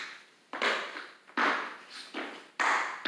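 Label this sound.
taps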